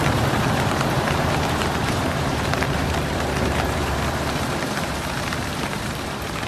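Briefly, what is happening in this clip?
Rain falling steadily on wet pavement.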